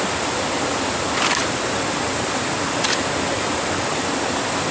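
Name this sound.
knocks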